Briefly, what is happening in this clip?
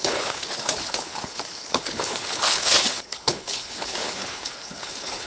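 Bamboo being chopped and split.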